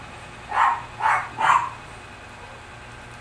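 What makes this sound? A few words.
dog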